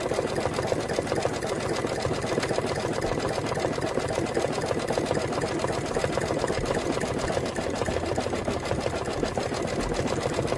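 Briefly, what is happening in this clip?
Embroidery machine stitching out a design, the needle running fast and evenly.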